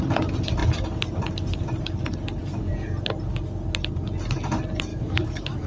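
City bus engine running steadily, heard from aboard the moving bus, with many light irregular clicks and rattles over the hum.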